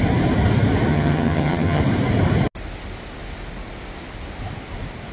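Mountain stream water rushing over a rocky cascade: a steady, loud rush. About two and a half seconds in it cuts off abruptly, and a much fainter steady rush of water carries on.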